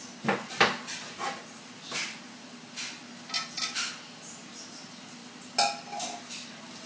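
Bottles and jars knocking and clinking as they are moved about on a kitchen cabinet shelf: a string of sharp knocks, the loudest about half a second in, a cluster of clinks near the middle and a ringing clink near the end. A low steady hum runs underneath.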